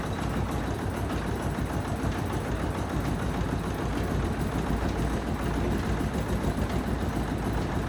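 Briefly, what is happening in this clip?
Turbine-driven mill machinery running.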